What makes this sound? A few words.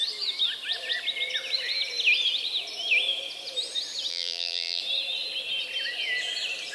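birds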